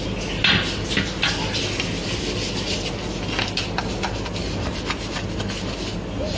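Toothbrush bristles scrubbing the fine wire mesh of a stainless-steel tea strainer, a run of short scratchy strokes working out tea dust lodged in the mesh. A few sharp clicks come between about half a second and one and a half seconds in, the first the loudest.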